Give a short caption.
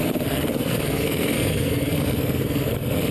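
KTM 350 EXC-F dirt bike's single-cylinder four-stroke engine under way on a trail ride, the revs rising and falling as the rider works the throttle.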